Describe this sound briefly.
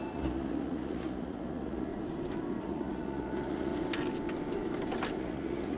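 Steady hum of a Boeing 767's cabin while parked for boarding, with a few light clicks and knocks from things being handled in the overhead bin.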